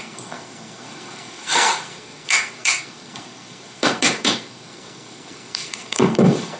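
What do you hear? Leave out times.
A dog at play, making bursts of sharp clicks and short thumps, like claws on a hardwood floor, spread through with quieter gaps between.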